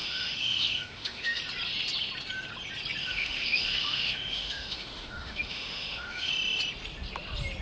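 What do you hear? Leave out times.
Blackbirds singing and chattering in a dense, continuous chorus, phrase after phrase with only brief gaps.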